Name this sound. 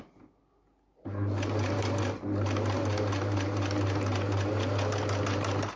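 sewing machine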